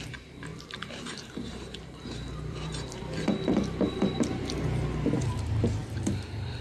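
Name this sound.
chewing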